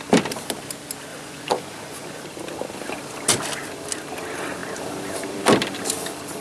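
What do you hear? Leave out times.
A small boat being paddled.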